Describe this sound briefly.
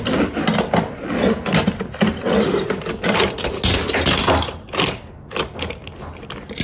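Small diecast metal toy cars clicking and clattering against one another as they slide over a wooden tabletop, in an irregular run of clicks with louder bursts now and then.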